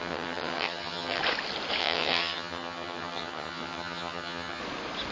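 Steady rush of river water at the bank, with a louder stretch of splashing between about a half and two and a half seconds in as a hooked fish is drawn in to the shallows.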